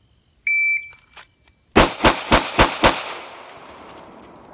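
A shot-timer start beep, then about a second later a pistol drawn from the holster and fired in one fast string of shots, about four a second: a bill drill. The shots echo and die away over the next second or so.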